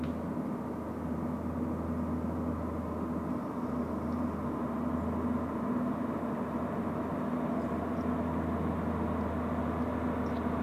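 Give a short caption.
Diesel train's engine drone, growing steadily louder as the train approaches.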